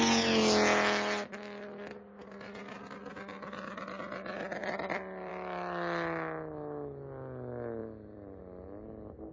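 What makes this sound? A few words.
car exhaust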